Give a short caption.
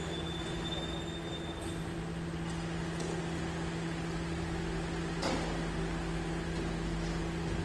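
Garbage truck running with a steady mechanical hum and low rumble.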